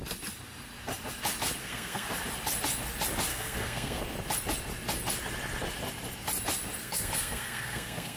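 CrossCountry Voyager diesel multiple unit passing close at speed. A steady rumble of its underfloor diesel engines and rolling wheels is crossed by a rapid run of sharp clicks, often in pairs, as the wheels pass over joints in the track.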